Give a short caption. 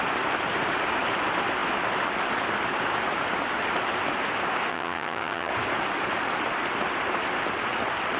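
Large audience giving a standing ovation: loud, dense, steady applause that breaks out all at once.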